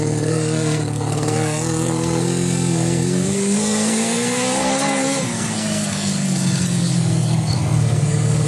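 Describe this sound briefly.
Honda 750 motorcycle engine in a racing lawn mower running hard around a dirt track.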